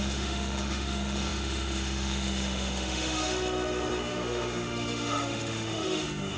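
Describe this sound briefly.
Cold start of a Honda Civic hatchback with a straight-piped eBay exhaust.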